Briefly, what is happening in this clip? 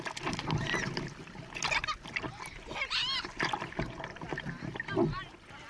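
Sea water splashing and sloshing against a bodyboard and a waterproof camera riding at the water line.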